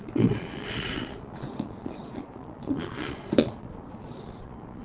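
Utility knife cutting through granule-surfaced rubber roofing membrane, with scratchy scraping and handling noise as a scupper fitting is pushed into the cut, and one sharp click about three and a half seconds in.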